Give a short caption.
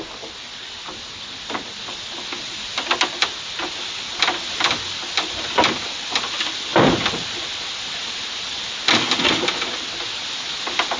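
Bamboo poles knocking, clicking and creaking as they are handled and fitted to a bamboo house frame on a bamboo raft. The knocks come irregularly throughout, a few of them sharper than the rest.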